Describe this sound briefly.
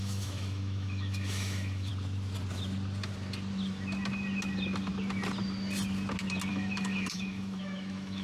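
Scattered sharp clicks of plastic center-dash trim being worked loose at its clips and spring tabs, over a steady low hum.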